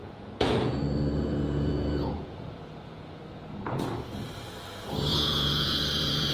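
Industrial CNC router's automatic tool changer at work, with two sharp bursts of air from the pneumatic chuck and a low motor hum between them. About five seconds in, a workshop air compressor starts up and runs with a steady hiss, a bit noisy.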